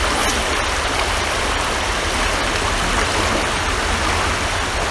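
Steady rush of the Jordan River's current, with light rain falling.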